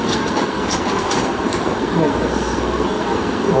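Steady hum of a wall air conditioner in a small shop, with a run of faint light clicks in the first couple of seconds.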